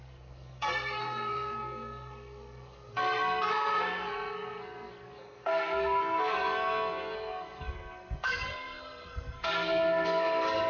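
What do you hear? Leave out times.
Five tuned Ambrosian church bells (E, F sharp, G sharp, A, B) ringing a sequence of single strokes of different pitches at uneven spacing, each stroke left to ring out.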